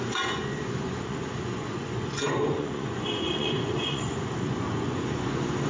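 Two sharp metal clanks about two seconds apart as cast engine parts are set against the cylinder head during reassembly, over a steady low background rumble.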